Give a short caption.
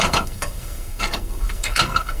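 Scattered light clicks and taps of plastic petri dishes and a swab being handled on a desktop.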